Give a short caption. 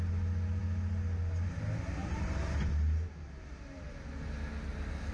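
Komatsu HD605 rigid dump truck's diesel engine working as the truck drives and turns.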